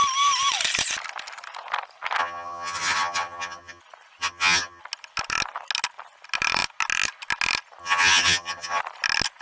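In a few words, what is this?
hammer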